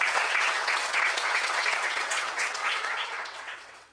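A crowd applauding: dense, irregular hand-clapping that fades over the last second and then cuts off abruptly.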